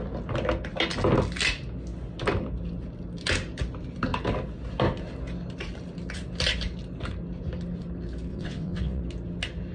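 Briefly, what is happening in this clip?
Cooked snow crab legs being cracked and snapped open by hand and the meat pulled from the shells.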